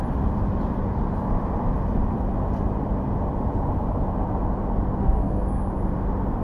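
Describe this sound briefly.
Car driving: steady low road and engine rumble with a faint hum.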